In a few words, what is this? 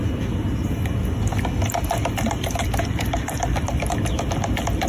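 spoon stirring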